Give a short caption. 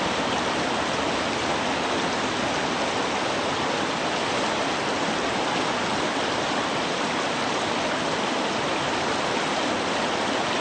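Steady rushing of a stream flowing over stones.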